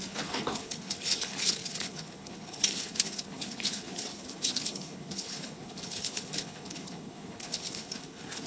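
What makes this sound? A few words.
spice grinder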